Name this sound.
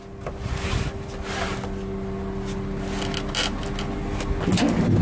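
box handling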